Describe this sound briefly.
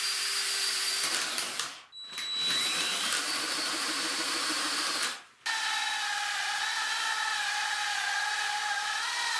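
Cordless drill with a wide bit boring a large hole through a wooden board, running steadily.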